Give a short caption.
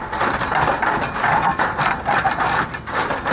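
Hard objects clattering and scraping in several bursts of quick knocks.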